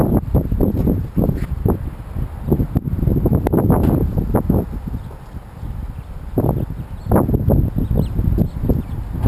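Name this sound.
wind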